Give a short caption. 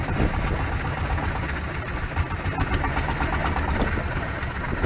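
Small boat's engine running steadily at cruising speed.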